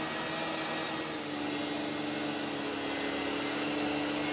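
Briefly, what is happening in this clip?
A 1993 Numatic Henry HVR200 cylinder vacuum runs steadily with its turbo electric brush head being pushed back and forth over carpet. The motor's hum wavers slightly in pitch as the head moves, over a constant rush of suction air.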